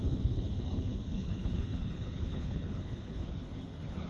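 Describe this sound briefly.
Kawasaki ZX-25R's 250 cc inline-four engine running steadily under way, under a heavy rush of wind on the microphone.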